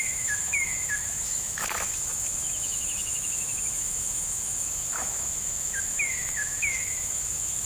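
Insects buzzing in a steady, high continuous drone, with a bird's short falling chirps repeated in pairs and a brief trill. A single sharp click about one and a half seconds in.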